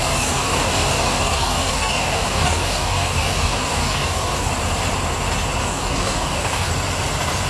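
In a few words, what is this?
diesel locomotive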